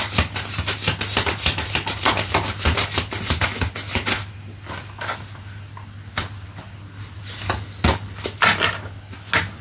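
A deck of oracle cards shuffled by hand: a rapid run of card rustling and flicking for about five seconds, then only a few single card taps and flicks.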